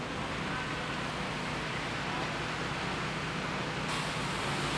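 Steady outdoor background noise, a broad even rush, with faint distant voices; a brighter hiss comes in about four seconds in.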